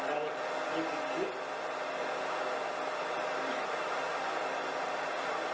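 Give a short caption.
Hair dryer running steadily.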